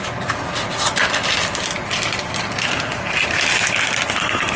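Cardboard box being opened by hand and a small plastic bag of parts handled, making scattered clicks and crackles. The crackling gets denser near the end as the plastic bag of yellow rubber flipper rings is crinkled.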